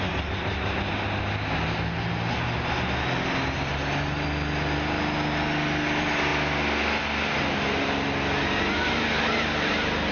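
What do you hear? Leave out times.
Hot farm class pulling tractor's engine running loud and steady close up.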